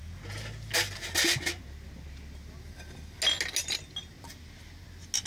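Dishes and glassware clinking as they are handled: a few separate sharp clinks and knocks about a second in, a cluster around three and a half seconds in, and one more near the end.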